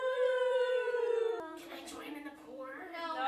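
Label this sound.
human voices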